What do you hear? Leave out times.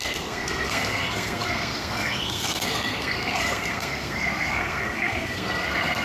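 A dense, continuous chorus of many birds calling at once, short rising-and-falling calls overlapping without a break. A few sharp clicks stand out.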